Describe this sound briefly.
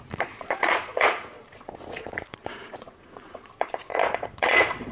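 Small glass tumblers clinking and knocking on a tile floor as a Chihuahua and a Cornish Rex cat lick food out of them, in quick irregular runs of clicks and laps.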